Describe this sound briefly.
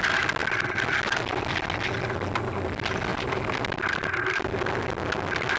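Mountain bike ridden over a rough, rocky dirt trail: a loud steady rush of tyre and wind noise with constant rattles and knocks from the bike jolting over stones.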